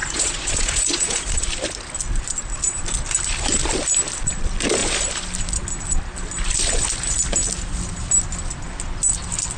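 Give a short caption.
Two wheaten terriers playing in a hard plastic kiddie pool: water splashing and lapping, with jangling collar tags and many scattered clicks and knocks.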